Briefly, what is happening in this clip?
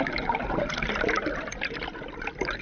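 Scuba diver breathing through a regulator underwater.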